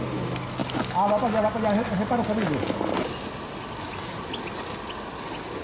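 A man's voice speaking briefly and indistinctly for about two seconds, starting about a second in, with a few light clicks, over a quiet outdoor background.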